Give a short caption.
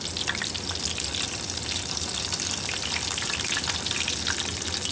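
Battered tofu pieces deep-frying in hot oil.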